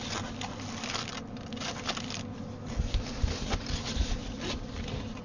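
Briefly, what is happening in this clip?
Rustling and crinkling of a printed cross-stitch canvas as it is handled and shifted about.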